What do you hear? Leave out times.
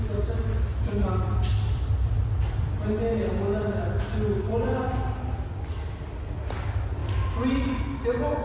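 A man's voice speaking in short phrases, over a steady low hum.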